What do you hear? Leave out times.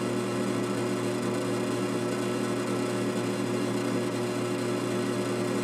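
Drill press running steadily as its 3/16-inch bit drills down into a threaded hole in a cast-iron engine cylinder to bore out a stuck fastener that an easy out would not shift.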